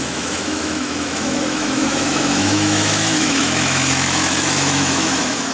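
Alexander Dennis Enviro200 single-deck bus's diesel engine accelerating away, its note dropping briefly a little past halfway as it changes gear. A low bass drone runs through the exhaust from a small exhaust leak that is starting to develop.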